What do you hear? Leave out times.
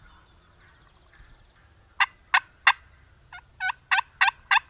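Turkey cutting.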